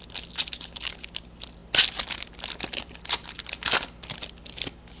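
Foil wrapper of a 2012 Panini Prizm card pack being torn open and crumpled in the hands: a run of sharp crinkling rustles, loudest about one and a half seconds in and again about three and a half seconds in.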